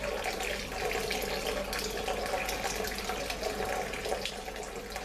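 Kitchen tap running a thin, steady stream of water over a handful of cilantro, splashing into a bowl of water below.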